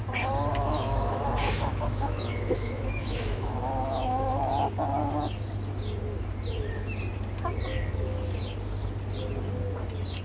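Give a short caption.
Backyard chickens clucking.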